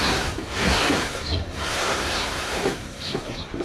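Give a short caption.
Dry straw and wooden sticks rustling and scraping as they are shifted and poked through, in repeated swells of dry noise.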